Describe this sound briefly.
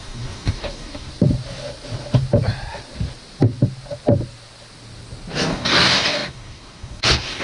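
Knocks and scuffs on a wooden roof deck as tools are handled and set down.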